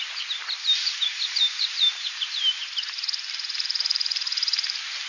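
A songbird singing a quick run of about a dozen down-slurred chirps, followed by a high, even buzzing trill that lasts about two seconds, over a steady outdoor hiss.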